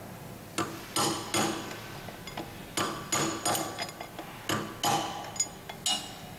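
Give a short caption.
Hammer tapping a metal tool against a universal joint's needle-bearing cap to knock it out of the cast yoke: a dozen or so sharp metallic strikes with a short ring, irregularly spaced and some in quick pairs, ending in a quick cluster before the sound cuts off suddenly.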